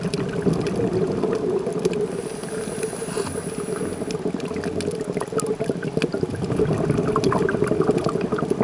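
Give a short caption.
Underwater ambience through a diver's camera housing: a steady bubbling, crackling wash.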